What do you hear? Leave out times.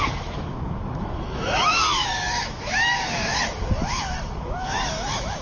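FPV quadcopter's brushless motors and propellers whining, the pitch sweeping up and down again and again as the throttle is punched and eased through turns.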